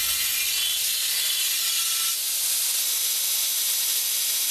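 Belt grinder's abrasive belt grinding a forged 5160 steel sword blade: a steady, high-pitched hiss that dips briefly about two seconds in.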